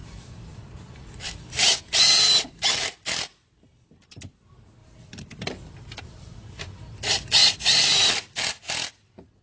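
Cordless drill with a socket running bolts tight in short bursts of the motor, in two clusters: one about one and a half seconds in and another about seven seconds in.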